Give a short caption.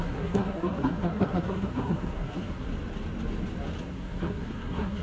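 Steam-hauled passenger train running along the track, its coach wheels clattering on the rails over a steady rumble.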